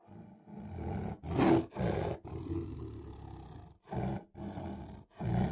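An animal's rough, low calls in several short bursts, broken by abrupt silent gaps; the loudest comes a little under one and a half seconds in.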